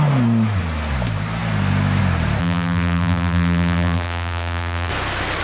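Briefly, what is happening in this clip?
Off-road 4x4's engine revving in rising and falling surges as it crawls up a rocky creek bed.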